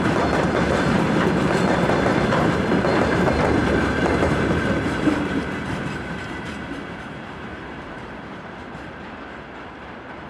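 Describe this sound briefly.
Freight train wagons rolling past close by, their wheels clattering steadily over the rails.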